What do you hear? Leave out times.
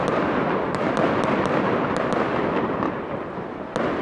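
Fireworks display: a continuous rushing hiss under many sharp bangs and pops.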